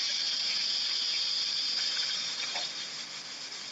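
Khalil Mamoon Cheops hookah being purged: a long hiss of air blown back down the hose, pushing the stale smoke out of the base through the purge valve. Loudest at first, then fading away over about four seconds.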